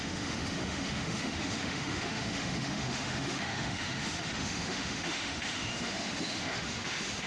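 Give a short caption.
Freight train of railway tank wagons rolling close past behind a diesel locomotive: a steady rumble with a regular clickety-clack of wheels over rail joints.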